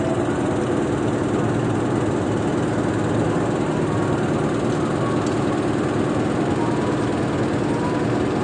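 An engine running steadily, cutting in suddenly just after the start.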